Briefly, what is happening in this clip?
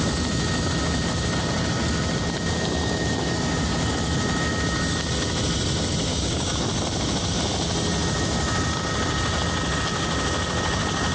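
Helicopter rotor and engine noise heard from inside the cabin in steady flight: loud and even, with a thin steady whine over the low rumble.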